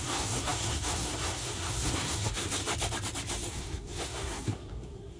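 A cloth scrubbing a small camping pan in a metal sink: quick back-and-forth rubbing strokes that ease off about four and a half seconds in.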